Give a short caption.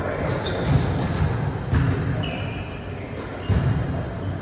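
Volleyball being struck during a rally, a handful of sharp thuds echoing in a large sports hall.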